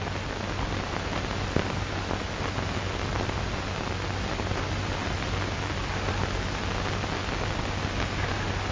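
Steady hiss and low hum of an old optical film soundtrack, with a faint click about two seconds in.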